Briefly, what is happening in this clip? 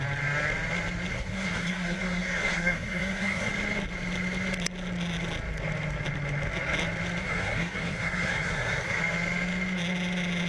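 Racing kart's small engine running hard around a circuit.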